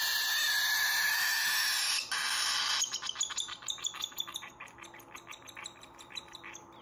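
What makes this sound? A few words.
cockatiel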